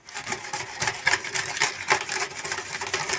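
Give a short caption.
Rapid, irregular clicking and scraping of a metal mesh tea strainer beaten against a glass bowl, whipping a coffee mixture to raise froth.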